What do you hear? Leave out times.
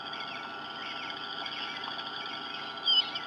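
Outdoor chorus of many small high chirps from wild birds, going on steadily.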